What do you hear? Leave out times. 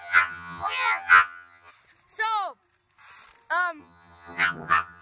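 Small dog barking repeatedly: about ten short, sharp, high barks at irregular intervals.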